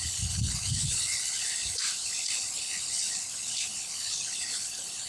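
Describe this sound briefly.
A person eating mango: sharp wet mouth clicks and lip smacks from chewing and sucking the fruit, with soft low thumps and a faint steady tone underneath.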